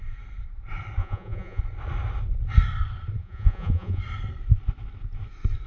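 A rock climber breathing hard while hand-jamming up a sandstone crack, about one breath a second. Under it a steady low rumble of wind on the microphone, with a few dull thuds and scuffs of gear and body against the rock.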